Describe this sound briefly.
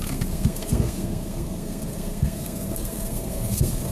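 A car driving slowly over a rough dirt track, heard from inside the cabin: a steady rumble of engine and tyres with a faint hum, and a few sharp knocks and rattles as the car jolts over the ruts.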